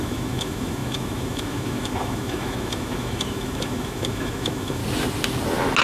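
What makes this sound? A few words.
watch corrector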